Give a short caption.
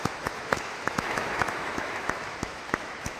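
Congregation applauding.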